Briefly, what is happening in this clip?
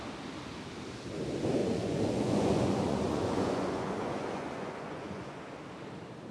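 Heavy surf.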